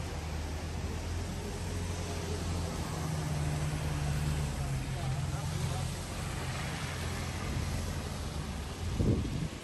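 Red double-decker bus passing close by, its engine running with a low, steady drone over the noise of traffic on a wet street. A brief louder surge comes near the end.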